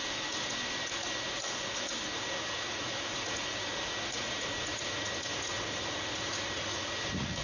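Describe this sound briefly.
Small plastic clicks and taps as a Dell Vostro 3550 laptop keyboard is worked out of its retaining notches.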